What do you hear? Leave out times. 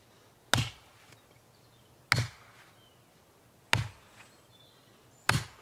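A heavy hand tool striking again and again, about eighteen hard blows. The first few come unevenly, some in quick pairs.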